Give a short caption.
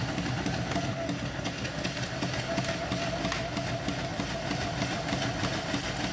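Small vertical steam engine being started: a few clicks as the steam is turned on.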